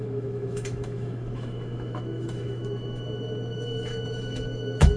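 Steady electrical hum of room tone with faint scattered ticks, and one sharp knock about five seconds in.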